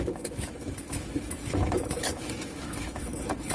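Hands shaping a soft, hot ball of mudde on a stainless steel plate, the plate clicking and clinking irregularly under the hand, with one louder knock a little under two seconds in.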